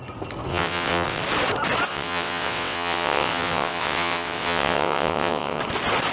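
A car running off the road and crashing: a loud, continuous rough rumbling and rushing noise with scattered knocks starts about half a second in and goes on to the end.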